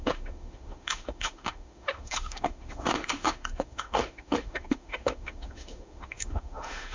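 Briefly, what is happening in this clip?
Close-miked chewing of a mouthful of egg fried rice: wet mouth clicks and smacks, irregular and many.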